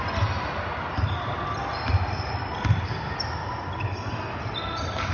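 Basketball bouncing on a hardwood gym floor during play, a run of dull thumps at irregular intervals. Short, high sneaker squeaks are mixed in among the thumps.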